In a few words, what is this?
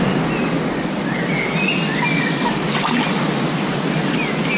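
birds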